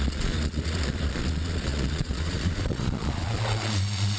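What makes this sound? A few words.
quadcopter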